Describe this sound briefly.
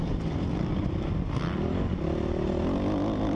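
Motocross bike engine revving up and falling off again and again as the rider accelerates, shifts and slows through the track's turns and straights, with wind noise over it.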